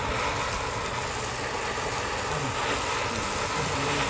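A ground fountain firework spraying sparks: a steady hiss with no bangs.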